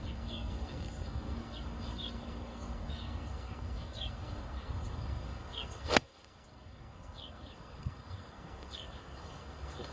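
Golf iron striking the ball once, a single sharp click about five and a half seconds in, with wind rumbling on the microphone before it. Small birds chirp now and then.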